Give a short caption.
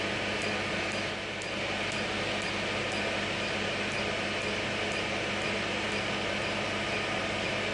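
Steady rush and hum of a skin-cooling air blower over a regular train of sharp clicks from a Q-switched tattoo-removal laser firing pulse after pulse.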